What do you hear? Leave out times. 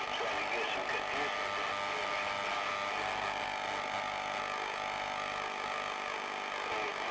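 CB radio receiver hissing with band static between transmissions, with several steady whistling tones and faint, wavering distant voices buried in the noise. The S-meter sits near S1: only weak DX signals are coming in.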